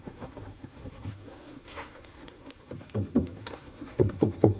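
Hollow clay brick slab (Hourdis slab) being knocked and pushed into place by hand: light scraping and clicks, then a handful of dull knocks in the second half as it is driven tight against its neighbours.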